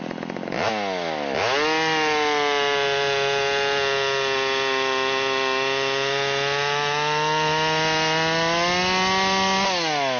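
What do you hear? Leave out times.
Vintage McCulloch SP-125/101B two-stroke chainsaw with a .068" oversize bore, revved up and run at full throttle through a log in two long cuts with a brief rev between them. The engine pitch sags under load and climbs again as each cut eases.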